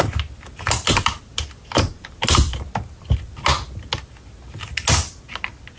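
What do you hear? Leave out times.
Irregular small clicks and taps of plastic and metal parts being handled as fingers fit the carburetor linkage on a STIHL MS210 chainsaw.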